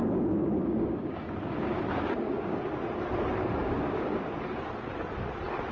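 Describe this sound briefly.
Continuous rumbling roar of the Ruang volcano erupting, loud and steady with no separate blasts.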